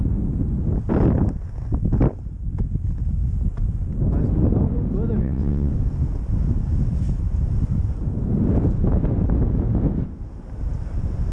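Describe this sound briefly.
Strong airflow buffeting the microphone as a paraglider launches and flies: a continuous low rumbling roar of wind noise.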